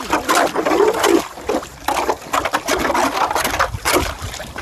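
Hand ice auger being turned through lake ice, its blades scraping and crunching through ice and wet slush in uneven strokes.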